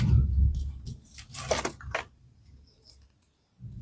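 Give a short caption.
Split firewood sticks knocking and clattering against one another and the concrete hearth as they are pushed into a wood cooking fire: sharp knocks at irregular intervals over a low rumble.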